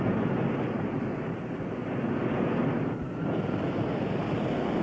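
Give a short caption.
Rocket sled running down its track.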